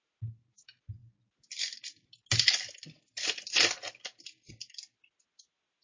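Foil wrapper of a 2014 Panini Elite football card pack being torn open and crinkled, a run of crackly rustling lasting about three seconds. A couple of soft knocks come first as the pack is picked up off the table.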